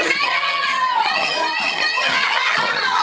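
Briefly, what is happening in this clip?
A group of women onlookers shrieking and squealing excitedly, several high voices overlapping, with pitch sweeping up and down.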